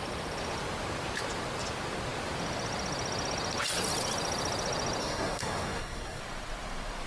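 Casting a spinning rod: a swish of the rod and line about three and a half seconds in, with a fast, fine ticking around it. A sharp click follows shortly after the cast.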